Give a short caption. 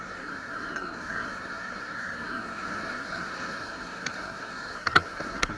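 Kawasaki 450 dirt bike's four-stroke single-cylinder engine running under throttle as it is ridden across rough ground, with a few rises in revs and sharp knocks from the bike hitting bumps.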